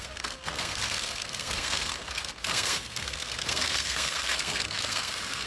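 Crumpled brown kraft packing paper rustling and crackling loudly as it is pulled out of a cardboard box by hand.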